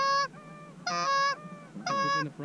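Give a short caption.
Goose call blown in imitation of Canada geese.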